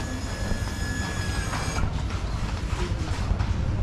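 Street noise: a steady low rumble with a thin high whine that stops about two seconds in.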